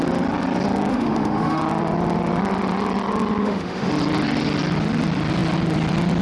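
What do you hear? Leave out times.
Autocross cars' engines revving up and down as they race on a dirt track, over a steady low engine drone.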